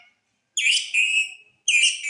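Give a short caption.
Indian ringneck parakeet mimicking human speech.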